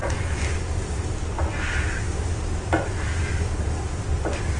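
Chickpeas sizzling in hot oil in a steel frying pan while a wooden spatula stirs them, with a few light knocks and scrapes of the spatula against the pan.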